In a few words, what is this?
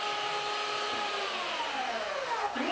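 hand mixer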